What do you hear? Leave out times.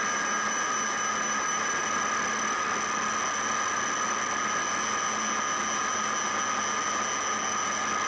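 Laser marking machine running while it engraves a logo into a metal grinding wheel: a steady hum with a high-pitched whine layered over it.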